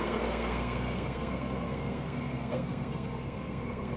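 Truck engine running steadily while driving, heard from inside the cab.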